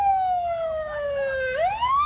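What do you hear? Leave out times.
Police car siren wailing loudly: one long, slow falling sweep.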